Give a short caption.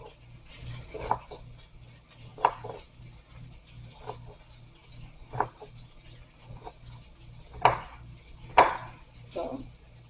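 Kitchen knife chopping vegetables on a plastic cutting board.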